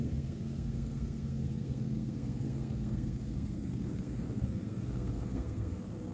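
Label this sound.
engine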